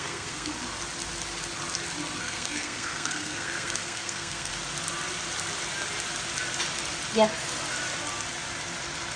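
Hot oil sizzling and crackling steadily as diamond-shaped rava (semolina) dough pieces deep-fry in it. There is one brief, louder sound about three-quarters of the way through.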